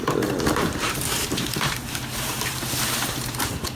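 Cardboard box and its packing being handled and opened: crinkling and rustling, with a few sharp clicks and knocks.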